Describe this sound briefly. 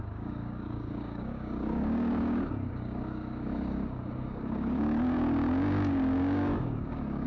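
Off-road vehicle engine running along a dirt trail, its pitch rising and falling as it speeds up and slows.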